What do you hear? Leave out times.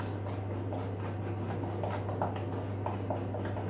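Wooden spatula stirring thick chocolate brownie batter in a stainless steel bowl, with faint, irregular scrapes and light taps against the metal, over a steady low hum.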